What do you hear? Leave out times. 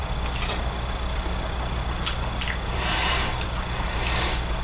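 Mouth sounds of wine tasting: several short sips and slurps of wine.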